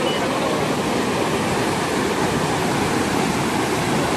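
Steady rush of the Teesta River in flood: fast, muddy current churning and breaking against the bank.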